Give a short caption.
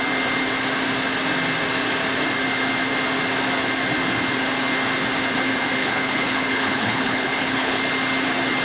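Electric stand mixer running steadily at high speed, beating egg yolks and sugar: an even motor whir with a steady low hum and a higher whine over it.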